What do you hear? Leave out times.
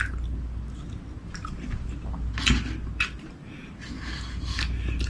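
A person eating cup ramen noodles with chopsticks: irregular wet chewing and mouth smacks.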